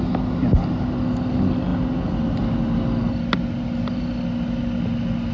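A motor running steadily with a constant low hum, broken by one loud thump about a second in and a short sharp click past halfway.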